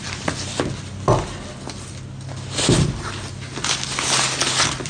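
Cloth drawstring dust bag rustling and crinkling as a leather handbag is worked out of it, with two dull knocks, the second the louder, about a second and three seconds in.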